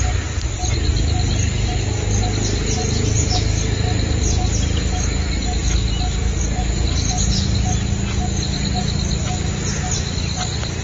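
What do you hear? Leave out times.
Insects chirring steadily, a fast-pulsing high buzz with a slower, evenly repeated chirp beneath it, over a low background rumble.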